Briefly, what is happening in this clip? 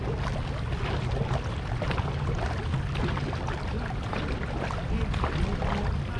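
Dragon boat paddles dipping and splashing as the crew strokes, over a steady rush of water.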